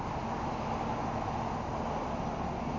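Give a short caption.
Steady road traffic noise with a low engine hum, unchanging throughout.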